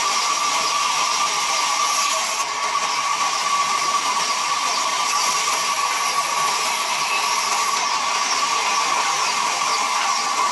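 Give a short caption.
Large vertical band saw running and cutting through a timber, a steady whine over the hiss of the blade in the wood.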